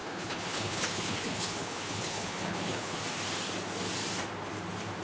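A blackboard duster rubbed back and forth over a chalkboard, wiping off chalk writing: a steady scratchy scrubbing that eases off about four and a half seconds in.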